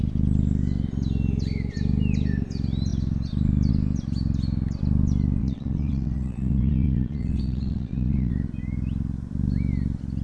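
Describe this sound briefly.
Tuxedo kitten purring close to the microphone: a low, steady purr that pulses evenly with its breathing.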